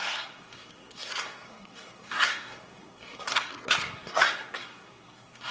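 About seven short swishing and scuffing noises, the loudest near the middle: a jian straight sword swung through the air and sneakers sliding and pivoting on asphalt during a sword form.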